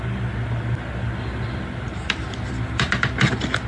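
Light clicks and taps of small plastic model-kit parts and a paintbrush being handled and set down on a hobby bench, a quick run of about six clicks near the end, over a faint low hum.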